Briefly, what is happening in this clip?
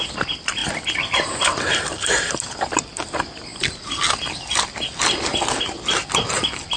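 A man chewing and eating close to the microphone: wet mouth smacks and chewing clicks that come unevenly throughout.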